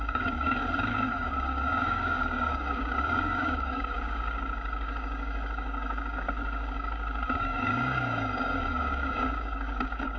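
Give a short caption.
ATV engine running steadily while riding along a sandy trail, with wind buffeting the microphone.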